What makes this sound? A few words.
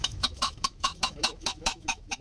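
hammer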